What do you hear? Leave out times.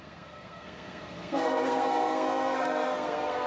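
Union Pacific diesel freight locomotive's air horn sounding at a grade crossing.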